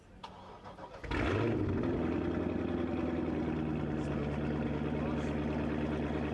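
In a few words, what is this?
car engine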